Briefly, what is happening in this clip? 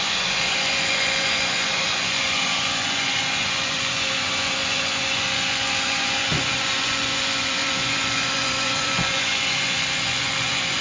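A cordless stick vacuum cleaner runs steadily, a constant motor hum and whine with suction hiss, as its head is pushed over a wooden floor and rug.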